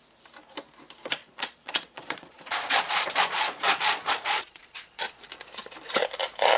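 Scissors cutting through pink foam insulation board: a quick, irregular run of cutting strokes, sparse at first, thickest from about two and a half to four and a half seconds in and again near the end.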